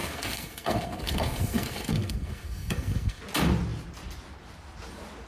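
Doors of a building entrance being opened and swinging shut: two sharp thuds, the first about half a second in and a louder one a little past halfway, with smaller knocks between them.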